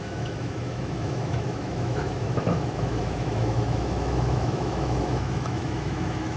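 Steady whir and hum of a kitchen range-hood exhaust fan over a stovetop, with a few faint light clicks.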